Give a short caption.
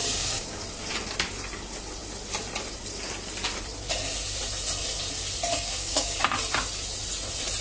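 A metal fork stirring chopped tomato into beaten egg in a ceramic bowl, with many short clicks and scrapes of the fork against the bowl.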